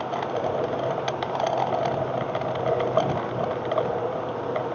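Cabin noise of a Honda Accord Type-S wagon driving on a wet track: a steady engine hum under road and tyre noise, with scattered light ticks and rattles.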